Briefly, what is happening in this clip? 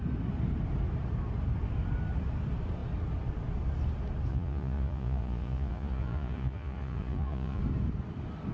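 Jet airliner's engines at takeoff power.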